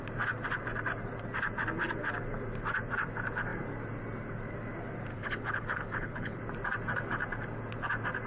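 A coin scraping the latex coating off a paper scratch-off lottery ticket, in quick runs of short strokes with a pause of about a second and a half near the middle. A low steady hum underlies it.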